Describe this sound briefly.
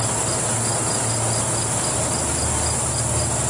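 Crickets chirping in the grass.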